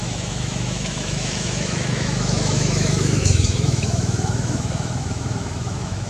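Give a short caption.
A steady low hum.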